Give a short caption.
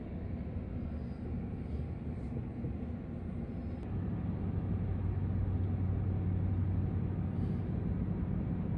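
A car driving, heard from inside the cabin: a steady low rumble of engine and tyres on the road.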